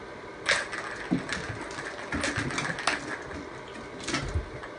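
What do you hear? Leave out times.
Plastic balls clicking and rattling around the tracks of a three-tier cat tower track toy as a cat bats at them with its paw, in irregular short bursts several times.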